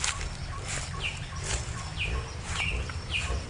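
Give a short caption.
Forest ambience.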